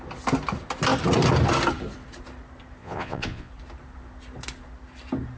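Clunks and a clattering rattle as a portable jump pack and its cable clamps are handled and hooked up, loudest about a second in, with a few lighter knocks later. A faint steady hum sits underneath.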